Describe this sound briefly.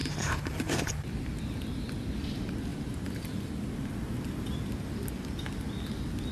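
A sharp click.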